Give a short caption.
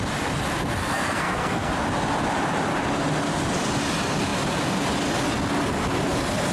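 City street traffic noise.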